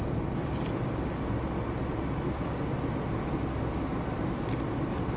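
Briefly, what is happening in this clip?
Steady road noise inside a moving car's cabin: engine and tyres on asphalt, with a few faint ticks.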